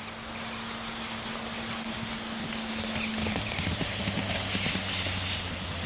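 Hoofbeats of a trotter mare galloping flat out across a grass paddock, dull irregular thuds on the soft turf. A steady low hum sits behind them and drops in pitch about halfway through.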